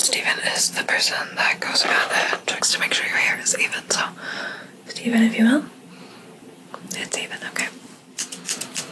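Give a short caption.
Close-miked whispering and soft mouth sounds, with scattered sharp clicks and snips from haircutting tools worked right by the microphone as the cut is checked for evenness.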